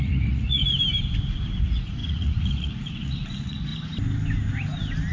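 Birds chirping and calling, with a quick run of high chirps about half a second in and a few short rising calls near the end, over a steady low rumble that swells near the end.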